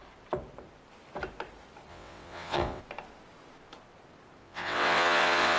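Hand-handling clicks and knocks as a Virutex wood-brushing machine is put together. About five seconds in, the machine is switched on and runs up to a loud, steady rushing whir.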